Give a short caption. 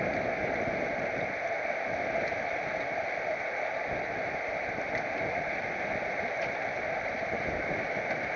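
Wind rushing over a helmet-mounted camera's microphone on a road bike at race speed: a steady hiss with uneven low buffeting.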